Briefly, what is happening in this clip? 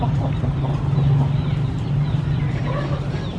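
Chickens clucking on and off over a steady low hum.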